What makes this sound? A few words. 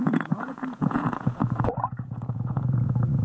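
engine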